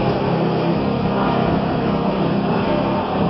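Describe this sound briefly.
Ferrari F430 with Novitec Rosso tuning, its V8 idling with a steady low note.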